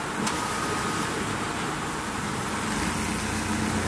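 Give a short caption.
JACK MS-90 programmable pattern sewing machine running steadily, its needle head stitching along a template.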